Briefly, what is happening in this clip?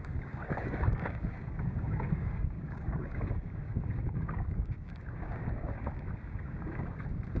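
Strong headwind buffeting the microphone in a heavy, gusty rumble, over choppy water splashing against a kayak's hull.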